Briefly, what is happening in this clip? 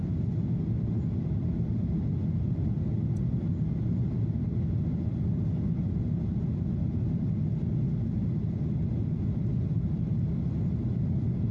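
Steady low roar of a Boeing 737-800's engines and rushing air, heard inside the cabin beside the wing while the jet is low on approach, with a faint steady whine above it.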